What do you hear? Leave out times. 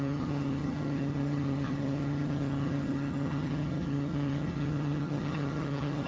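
A steadily running engine, a constant hum with a clear pitch, with a few light clicks of metal parts being handled.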